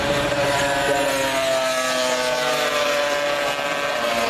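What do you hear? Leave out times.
Classic racing motorcycles passing through a corner one after another at high revs, several engine notes overlapping.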